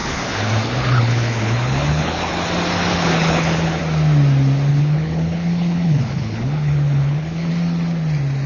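Jet ski engine revving as the craft pulls away through the surf, its pitch climbing about half a second in, then rising and falling with the throttle and dipping briefly about two-thirds through before settling steady. Waves wash on the shore throughout.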